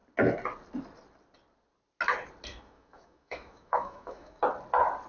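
Wooden spoon knocking and scraping against a non-stick kadai while stirring soft cooked pumpkin pieces: about ten short, irregular knocks, each with a brief ring.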